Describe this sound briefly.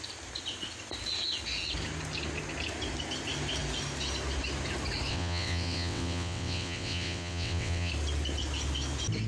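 Small birds chirping and calling in tropical forest.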